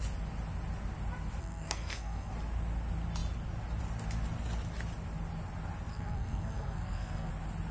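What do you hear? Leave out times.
Steady, unbroken high-pitched drone of insects, with a few short clicks.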